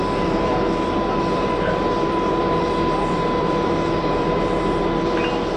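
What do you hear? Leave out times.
Subway train running along elevated track, heard from inside the front car: wheel and rail noise under a steady high electric motor whine.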